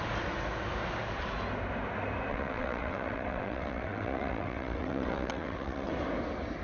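Steady rushing jet noise from the Snowbirds' formation of CT-114 Tutor jets passing overhead.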